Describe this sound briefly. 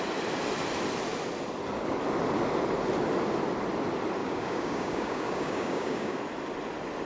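Ocean surf washing onto a beach: a steady rushing of waves.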